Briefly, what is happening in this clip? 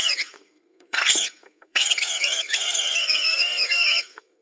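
High-pitched squeaky chatter in short spurts, cut off abruptly by silent gaps: a voice played back fast-forward, so that it sounds like a chipmunk.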